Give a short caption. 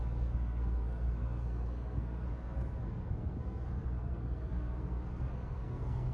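Mahindra Scorpio under way: a steady low rumble of engine and road noise, heard with the roof hatch open.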